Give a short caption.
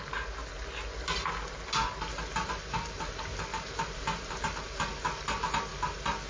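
Lamb and chopped tomatoes sizzling steadily in a frying pan.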